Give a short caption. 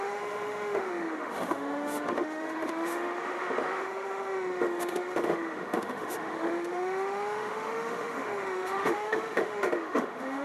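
Car engine and road noise heard from inside the moving car's cabin with the windows slightly open. The engine note keeps rising and falling as the car drives down the winding road.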